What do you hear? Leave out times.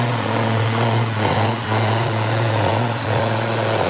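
Ford 7810 tractor's diesel engine running flat out at steady high revs under full load as it drags a weight-transfer pulling sled.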